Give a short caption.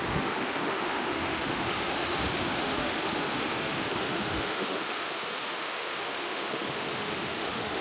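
Steady rush and hiss of falling water from a waterfall and a rocky mountain stream.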